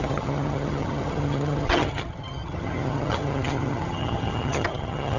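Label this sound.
traffic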